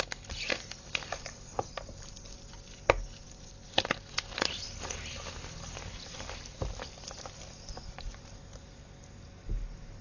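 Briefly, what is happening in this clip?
Fresh blocks of Sports Chalk gym chalk being crushed and snapped by hand, giving repeated sharp crunches and cracks.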